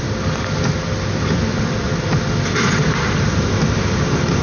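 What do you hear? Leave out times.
A 150-tonne mining haul truck's diesel engine running at low revs, a steady low rumble.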